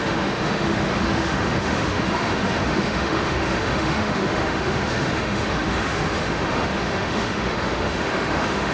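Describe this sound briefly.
Freight train of loaded crude-oil tank cars rolling past at close range: a steady rumble and clatter of steel wheels on the rails.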